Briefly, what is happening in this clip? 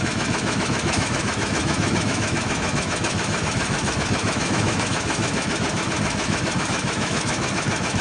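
Small single-cylinder gasoline engine of a fishing boat running steadily, close by.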